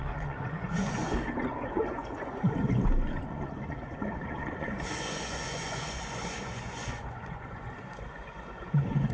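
Scuba regulator breathing underwater: a short hissing inhale, then a louder bubbling exhale, then a longer hissing inhale of about two seconds, with bubbling starting again near the end.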